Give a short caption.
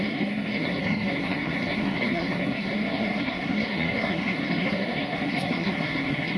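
Bombardier Traxx electric locomotive running slowly while shunting, its cooling blowers and traction equipment making a steady hum with a constant high whine.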